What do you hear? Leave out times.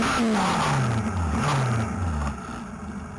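Single-seater hill-climb car's engine heard from on board, idling while stationary and repeatedly blipped, so the revs jump and fall back.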